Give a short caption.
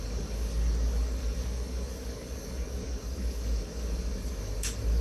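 Steady low rumble of workshop background noise.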